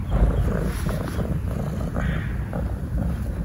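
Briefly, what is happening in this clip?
Domestic cat purring steadily while being stroked, a low continuous rumble.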